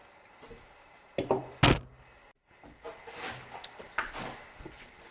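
Metal block plane being handled: a few knocks and light clunks, the loudest a sharp knock about one and a half seconds in, with a brief cut-out of sound just under two and a half seconds in.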